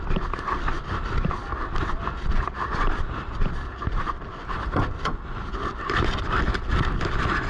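Tractor-trailer on the move: steady engine and road rumble with frequent irregular knocks and rattles.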